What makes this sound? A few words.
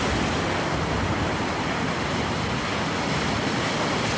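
ocean waves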